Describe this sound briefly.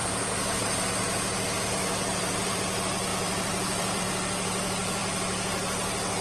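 Wood-Mizer LT40 hydraulic band sawmill running steadily, its engine humming as the band blade saws an oak log.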